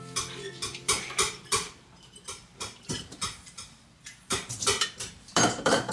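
Dishes clinking and knocking as a glass coffee carafe and a pour-over dripper are handled, with a quick cluster of knocks near the end.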